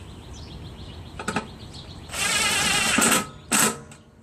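Cordless drill driving a bolt into the lawn mower engine's housing: the motor runs steadily for about a second, then gives two short, louder bursts as the fastener is snugged down.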